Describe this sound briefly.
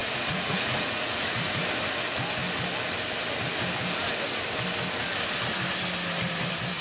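Small jet (gas turbine) engine mounted on a riding lawn tractor, running loudly with a high whine.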